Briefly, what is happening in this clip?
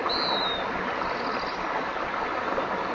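Small mountain stream flowing steadily.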